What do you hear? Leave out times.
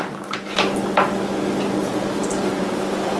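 A knife clicking and scraping against a metal sheet pan while fat is trimmed from a slab of raw pork ribs, with the slab being handled on the pan: scattered sharp clicks and knocks.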